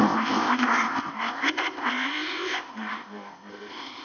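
Porsche Cayman rally car's flat-six engine revving up and down through a tight turn, its pitch rising and falling several times, with the tyres squealing as the car slides. It gets quieter about three seconds in.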